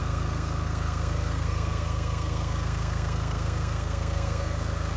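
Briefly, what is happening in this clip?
Power Hub DG6510S 5500 W portable diesel generator's single-cylinder diesel engine running steadily.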